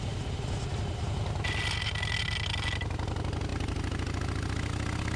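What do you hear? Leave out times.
2009 Harley-Davidson Crossbones' air-cooled V-twin engine running at road speed, mixed with wind noise.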